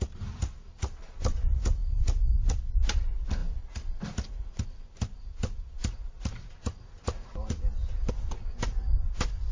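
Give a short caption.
A long-handled steel bar chopping repeatedly into heated, softened asphalt during an infrared asphalt repair.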